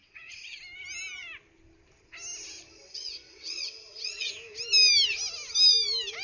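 A newborn kitten mewing over and over in thin, high cries that rise and fall, the loudest about four and a half to five and a half seconds in.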